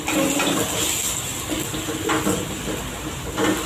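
Wooden spatula stirring and scraping garlic around a nonstick frying pan, with a few sharp knocks of the spatula against the pan, over garlic frying in a little oil.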